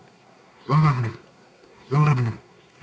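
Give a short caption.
Male lion roaring.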